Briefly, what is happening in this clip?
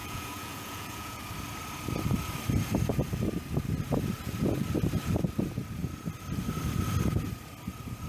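Chevrolet S10 pickup's 4.3-litre V6 idling, with a steady high whine over the engine hum.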